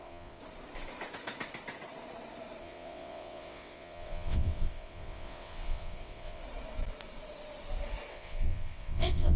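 Sydney Trains V-set double-deck electric intercity train passing through the platform without stopping: a steady whine over a low rumble that grows louder about four seconds in, with scattered clicks of the wheels over the rail joints.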